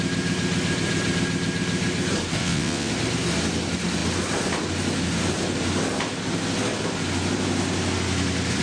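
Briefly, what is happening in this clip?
A few clicks and knocks.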